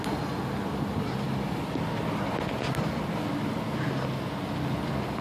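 A steady low engine hum, with three sharp clicks or pops close together about halfway through.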